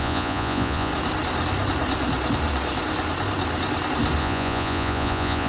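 Scania R 6x4 tipper truck's diesel engine idling steadily while the tipper body is lowered on its hydraulic ram.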